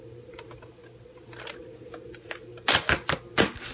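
Plastic clatter of a VHS cassette being handled and put into its plastic clamshell case: a few faint clicks, then four or five sharp clacks in quick succession about three seconds in as the case is snapped shut.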